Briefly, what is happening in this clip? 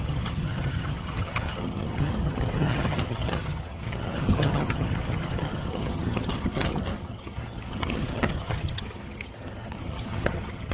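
Mountain bike rolling along a dirt singletrack: a steady low rumble from the tyres and riding, with many scattered clicks and rattles from the bike over bumps.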